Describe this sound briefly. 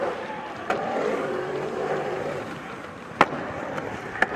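Skateboard wheels rolling on a concrete bowl.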